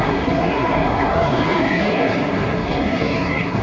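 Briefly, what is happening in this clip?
A double-stack container freight train rolls past with steady wheel clatter and rumble.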